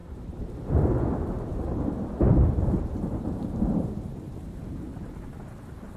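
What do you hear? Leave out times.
Thunderstorm.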